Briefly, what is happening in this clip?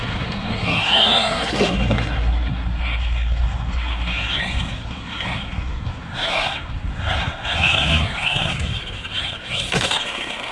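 Electric RC monster truck's motor and gears whining in short bursts that rise in pitch as the truck accelerates, over and over, with the odd knock as it lands or hits the concrete.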